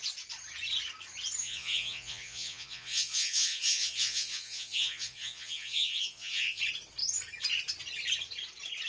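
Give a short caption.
A flock of zebra finches calling over one another in a continuous high chatter, busier in several stretches.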